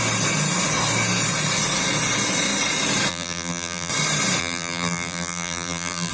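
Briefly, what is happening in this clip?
Bench grinder grinding a metal pipe: a steady, harsh grinding noise over the motor's hum.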